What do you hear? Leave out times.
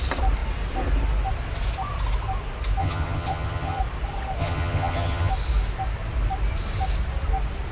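Steady, high-pitched drone of insects at the river's edge.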